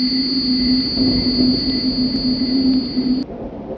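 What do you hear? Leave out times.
Eerie drone of several steady held tones.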